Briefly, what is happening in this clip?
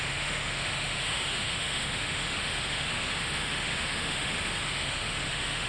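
Helicopter in flight, heard from inside the cabin: the engine and rotor run as a steady low hum under a broad rushing hiss.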